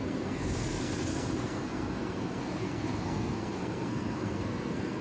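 Bus engines running nearby with a steady low hum while a city bus passes close by. There is a brief hiss about half a second in.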